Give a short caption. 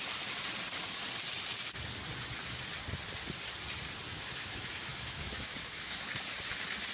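Heavy rain pouring down onto lawn and pavement, a steady loud hiss.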